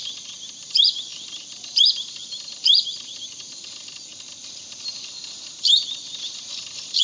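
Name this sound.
parakeet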